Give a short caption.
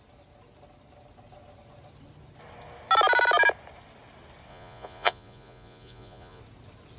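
Uniden Bearcat BC75XLT handheld scanner.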